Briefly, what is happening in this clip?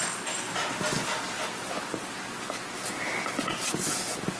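A Great Dane and a boxer puppy play-wrestling: faint scuffling and scattered taps and knocks of paws on the floor.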